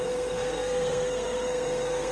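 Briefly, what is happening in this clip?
Old geared elevator hoist machine set running from the control panel's up button.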